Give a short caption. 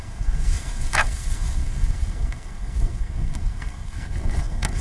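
A steady low rumble of wind on the microphone, over knives cutting and scraping fish on a plastic cleaning board.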